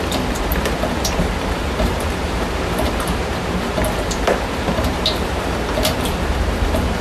Soundscapes > Nature
Guatapé gotera
This was recorded with my IPhone on a rainy night in a small town near Medellin, Colombia.